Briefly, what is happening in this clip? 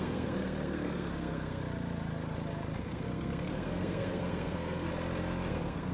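Small two-stroke moped engines on Tomos A3s running as they ride slowly along, the pitch wavering up and down with the throttle.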